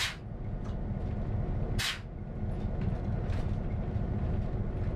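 Diesel locomotive running slowly along the track, a steady low engine rumble. A short, sharp noise cuts through about every two seconds.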